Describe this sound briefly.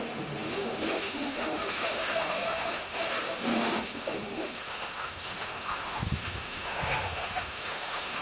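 Water jetting from a pump-fed garden hose onto a car body.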